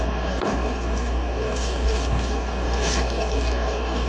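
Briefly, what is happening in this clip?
Boiled shrimp being peeled by plastic-gloved hands: soft wet squishing and small crackles of shell.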